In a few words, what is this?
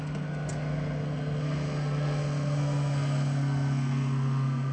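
boat motor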